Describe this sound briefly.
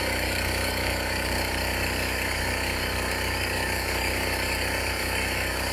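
Small air-cooled stationary engine running steadily at an even speed.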